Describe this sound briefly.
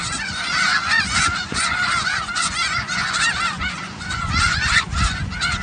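A large flock of snow geese calling continuously, with many high honks overlapping into one steady clamour. A low rumble runs underneath.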